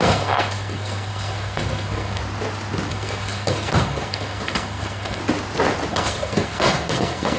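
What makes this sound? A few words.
mitt strikes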